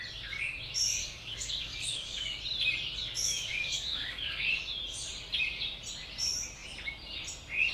Melville, Johannesburg, South Africa - Pre-dawn to dawn at The Wedgwood in Melville, Johannesburg
While waiting to go to Limpopo, South Africa to stay in a reserve for 2 weeks as part of Francisco Lopez's & James Webb's 'Sonic Mmabolela' residency I have been staying at the Wedgwood in Johannesburg. On my first night there I was exhausted from not getting any sleep on the 15 hour flight from Sydney, Australia so I went to bed at 8pm and woke up at 4am. And since I was up early I thought I would record the dawn chorus outside my room. I think it is mainly some species of weaver bird that is calling with some ravens in the background occasionally. I think!
The recording stars when it was pitch black and ends after the light as emerged.
Recorded with a pair of Audio Technica AT4022's and an Audio Technica BP4025 into a Tascam DR-680, with the two different mic set ups about a metre apart.